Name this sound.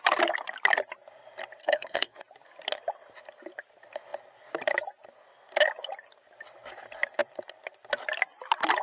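water splashing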